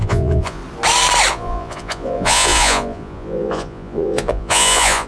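Cordless electric screwdriver running in short bursts as it backs out a laptop battery's retaining screws. Three louder bursts of about half a second each, with shorter, softer ones between.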